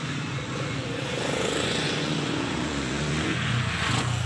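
A motor vehicle's engine running as it passes close by on the road. It grows louder, is loudest about four seconds in, and fades away right after.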